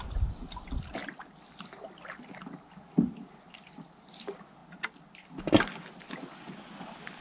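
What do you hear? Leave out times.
Canoe being paddled: faint water sloshing and dripping with a few light knocks.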